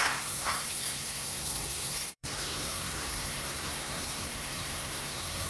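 Pot of stuffed bitter gourds in tomato gravy sizzling steadily on high heat, half a glass of water just added to it. The sound drops out for a moment about two and a half seconds in.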